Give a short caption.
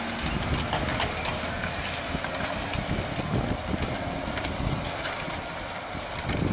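John Deere 6630 tractor's six-cylinder diesel engine running under load as it pulls a reversible plough through the soil.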